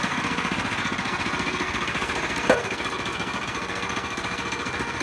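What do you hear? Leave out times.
Small gasoline engine of a portable band sawmill running under load as the band blade cuts a board from a log.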